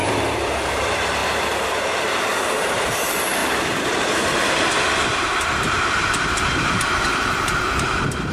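V/Line N-class diesel-electric locomotive and its passenger carriages passing at speed. The locomotive's low engine hum fades within the first second, then the carriages rush by with a run of wheel clicks over rail joints and a steady high whine from the wheels. The noise drops as the train recedes near the end.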